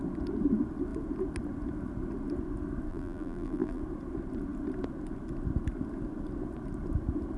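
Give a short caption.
Underwater ambience picked up by a submerged camera: a steady, muffled low rumble of moving water with scattered faint clicks.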